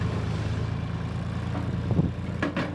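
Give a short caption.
Skid-steer loader's engine running as the machine works, its note shifting a few times, with scattered clanks.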